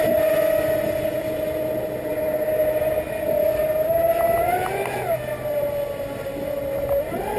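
Expresscraft Thunderbolt RC catamaran's fast brushless motor and 51 mm, 1.4-pitch propeller whining at speed across the water. The pitch settles a little lower at first, rises and drops back briefly about four and a half seconds in, and climbs again near the end.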